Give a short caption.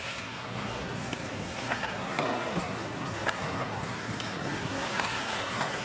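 Ice hockey play on the rink: skate blades scraping the ice under a steady hiss, with scattered sharp clacks of sticks and puck.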